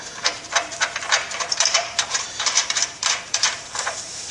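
Irregular metallic clicks and clinks, a few a second, as a nut is run onto a bolt on a steel frame bracket and tightened.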